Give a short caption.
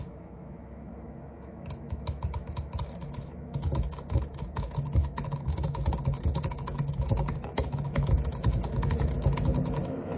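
Typing on a laptop keyboard.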